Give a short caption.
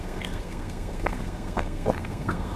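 Soft mouth sounds of eating and drinking: a handful of short, scattered clicks and smacks as a person chews and sips from a small cup.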